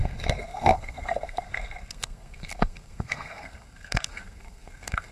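Water sloshing and gurgling around a camera held underwater in shallow seawater. It starts suddenly with a splash and a burst of clicks, then goes on with irregular clicks and crackles while the sandy bottom is churned into a cloud.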